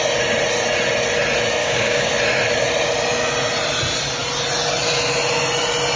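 Handheld vacuum cleaner running steadily with its dusting-brush attachment, a constant motor whine over the rush of suction air.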